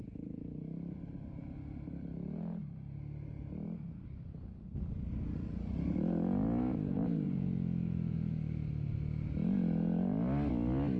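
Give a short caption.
Dirt bike engine running on a trail ride, its revs rising and falling repeatedly as the rider throttles on and off.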